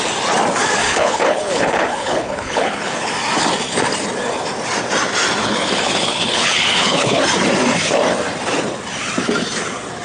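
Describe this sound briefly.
Radio-controlled monster trucks racing over ramps on a dirt track: motors revving in spurts, tyres scrabbling on gravel, and repeated knocks and clatters as the trucks hit and climb the ramps.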